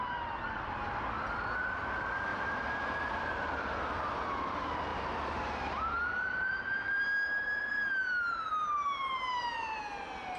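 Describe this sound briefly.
Emergency vehicle siren on a wail.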